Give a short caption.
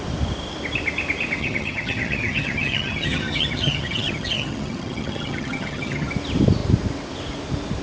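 Outdoor evening ambience.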